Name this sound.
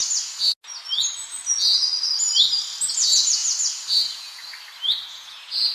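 songbirds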